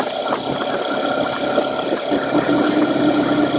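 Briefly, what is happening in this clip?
Honda FTR223's 223 cc air-cooled single-cylinder four-stroke engine running steadily on a long downhill stretch, with wind and road noise on a bike-mounted camera.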